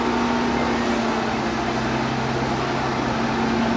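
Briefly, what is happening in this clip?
Tractor engine running steadily, a continuous drone whose pitch sags slightly.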